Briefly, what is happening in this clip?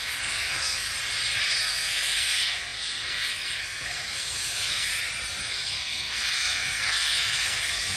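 BR Standard Class 4MT 4-6-0 steam locomotive 75014 pulling slowly away.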